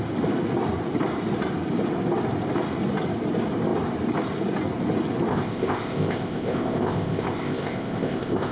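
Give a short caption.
600 HP Snow pipeline compressor engine, a large double-acting four-stroke gas engine, running steadily with a continuous mechanical clatter and fine rhythmic clicking.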